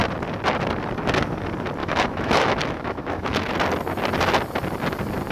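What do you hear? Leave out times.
Wind buffeting the microphone of a bicycle-mounted camera moving at about 40 km/h on a descent, rushing in uneven gusts.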